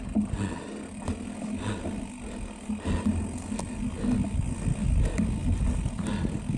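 Mountain bike rolling over bumpy grass, with wind rumbling on the handlebar camera's microphone and scattered clicks and rattles from the bike. The rumble grows louder near the end.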